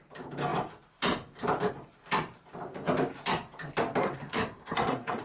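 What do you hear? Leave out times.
Thin sheet-metal car body panels of a cut-down Toyota Tercel knocking and rattling under hand work as trim is fitted onto the cut edge.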